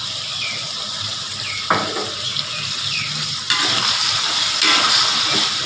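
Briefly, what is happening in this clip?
Fish cake and chilli paste in sweet soy, chilli and oyster sauces sizzling in a hot aluminium wok, stirred with a metal spatula.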